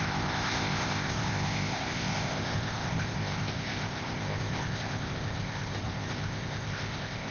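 Diesel engines of two Mahindra tractors, one a 575 DI, running under load as the tractors pull against each other in a tug of war. The sound is a loud, steady low drone that keeps the same pitch throughout.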